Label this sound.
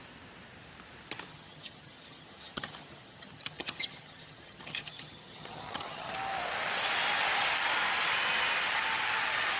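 tennis ball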